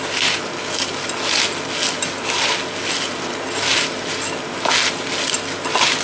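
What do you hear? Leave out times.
Hand mixing dry flattened rice flakes (aval) with grated coconut, jaggery and a little warm milk in a ceramic bowl.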